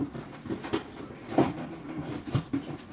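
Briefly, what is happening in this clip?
Metal box grater shredding a block of mozzarella into a mixing bowl.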